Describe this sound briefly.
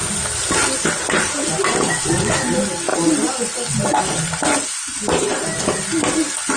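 Chopped onions and green chillies frying in hot oil in an aluminium pot, sizzling with a steady hiss while a spatula stirs them, scraping and tapping irregularly against the pot.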